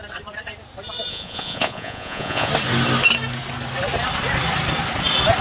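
A sharp click about one and a half seconds in, then a steady engine hum that grows louder and holds.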